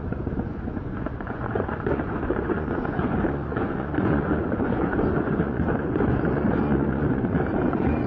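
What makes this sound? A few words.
fireworks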